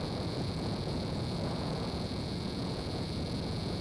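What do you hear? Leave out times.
Steady rush of wind and road noise from a vehicle cruising at highway speed, with a low steady engine hum underneath.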